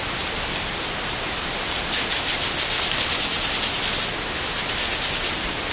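Fingertips roughly massaging the scalp through thick, oiled kinky hair: a faint, scratchy rubbing in a fast run of about eight strokes a second from about two seconds in until just past four, with a few softer strokes after.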